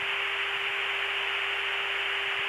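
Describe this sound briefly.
Steady hiss of static on a military jet's cockpit audio recording, with a single steady hum under it.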